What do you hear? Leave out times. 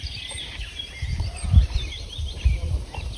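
Small birds chirping and singing over gusts of wind rumbling on the microphone.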